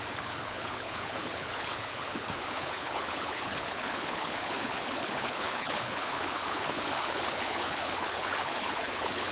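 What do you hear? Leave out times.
Verde River running over rocks and shallow riffles, a steady rush of moving water.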